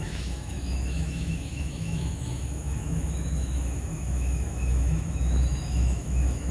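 Outdoor ambience: a steady high insect drone with faint bird chirps over a low rumble, and one sharp click near the end.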